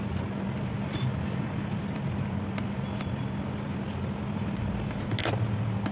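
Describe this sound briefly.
Pencil drawing on paper: faint strokes over a steady low hum.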